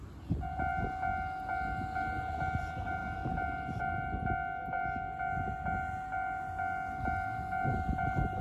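Japanese railway level-crossing alarm starts ringing about half a second in, an even, rapidly repeating two-tone ding, signalling that a train is approaching the crossing. Low street-traffic rumble runs underneath.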